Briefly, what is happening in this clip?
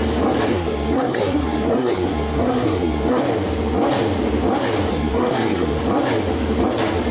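Racing motorcycle engines in a pit lane.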